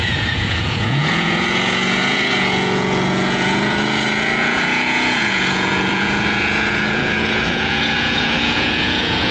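Drag-racing car's engine launching from the start line about a second in. Its note jumps up and climbs, then drops back at two gear changes about three seconds apart before holding steady as the car runs down the strip.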